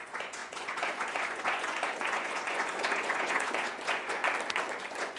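Audience applauding, breaking out a moment in.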